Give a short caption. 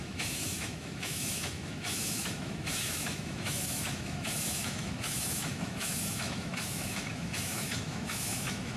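Cape-gauge steam locomotive of the Cepu forest railway working a train.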